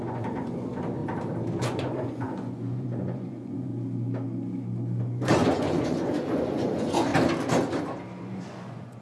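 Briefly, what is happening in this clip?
Westinghouse hydraulic elevator in motion: a thump.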